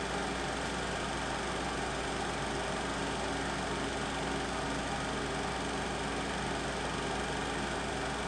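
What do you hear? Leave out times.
16mm film projector running steadily: an even mechanical whirr.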